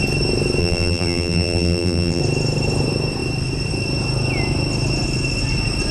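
Outdoor woodland ambience: a steady, high-pitched insect drone over a steady low rumble, with a short falling chirp repeating about every three seconds.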